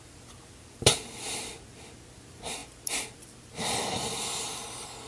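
A man's held-in laughter, breathy and without words: a sudden burst about a second in, a few short ones in the middle, and a longer breathy one near the end.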